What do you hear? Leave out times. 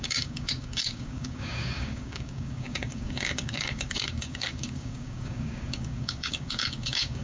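Hobby knife blade scraping and trimming the edge of a small plastic model part.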